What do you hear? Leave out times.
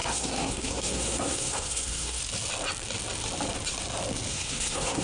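Egg omelette batter frying in a pan over a gas flame.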